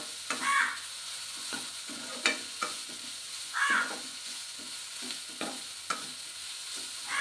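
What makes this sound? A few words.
spoon stirring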